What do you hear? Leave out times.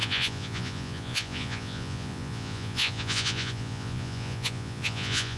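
Plastic pony beads and letter beads clicking against each other and the plastic bead tray as they are threaded onto elastic cord: irregular sharp clicks and small rattles, over a steady low hum.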